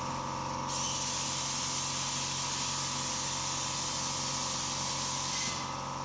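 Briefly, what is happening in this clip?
Angle grinder running on steel plate.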